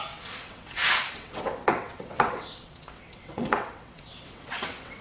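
Irregular metallic clinks and clatter of a ratchet, deep socket and removed diesel glow plugs being handled, with short scuffing rustles in between; the loudest rustle comes about a second in.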